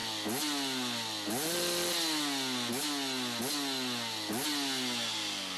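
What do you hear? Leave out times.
2015 Husqvarna TE250 two-stroke enduro engine idling with a steady pulse through its exhaust.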